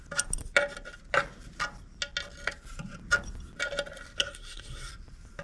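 Adjustable wrench clinking on a hay baler's gearbox oil level plug as the plug is screwed back in and tightened: a run of light, irregular metallic clicks and taps.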